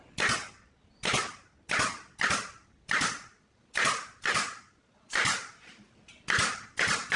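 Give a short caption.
Pneumatic nail gun firing nails into an MDF panel joint.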